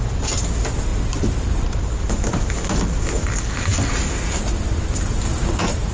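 Handling sounds of a 55-inch LG flat-screen TV being turned over and laid screen-up on a cloth-covered table: scattered light knocks and clicks from the plastic frame, with a dull thump about four seconds in.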